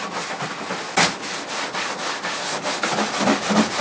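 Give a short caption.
Compressed-air line hissing as it blows dust off sanded oak.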